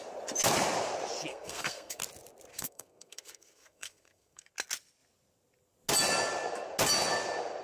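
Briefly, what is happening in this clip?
Glock 20 10mm pistol fired.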